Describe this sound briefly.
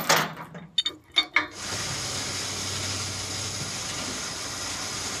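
Irregular metallic clicks and clanks from chain and rigging being worked on a log trailer.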